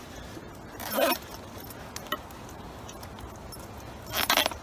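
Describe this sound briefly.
Strap buckles and clips on a soft motorcycle bag being handled: small metal clinks and ticks.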